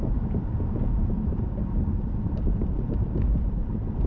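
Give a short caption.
A car being driven on a city road, heard from inside: a steady low rumble of tyres on the road and the engine, with no sudden events.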